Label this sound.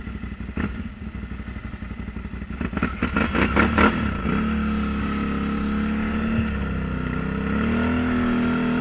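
ATV engine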